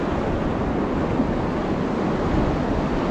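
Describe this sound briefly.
Steady wash of ocean surf, with wind buffeting the microphone.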